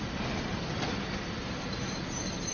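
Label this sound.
tram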